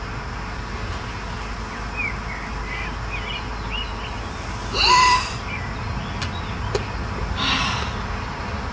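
Outdoor ambience: a low steady rumble with small bird chirps, then one short, louder pitched call about halfway through and a brief breathy rush near the end.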